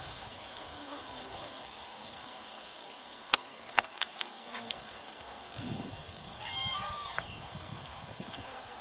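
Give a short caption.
A dense chorus of field insects: a steady high chirring with a fast, even pulse.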